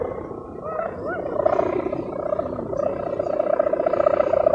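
Kite-mounted sendaren hummer with a plastic-film (mika) ribbon buzzing in the wind as the kite climbs: a rough, rapidly pulsing drone that sets in about one and a half seconds in and grows, like an erratic diesel engine.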